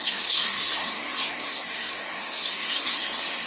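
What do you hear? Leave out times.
Many birds chirping together: a dense, unbroken chorus of quick, high chirps and twitters.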